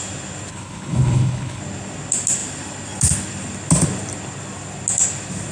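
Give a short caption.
Computer mouse and keyboard clicks.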